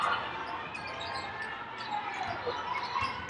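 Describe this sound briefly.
A basketball being dribbled on a hardwood arena court during live play, with players' and coaches' voices calling out across the court.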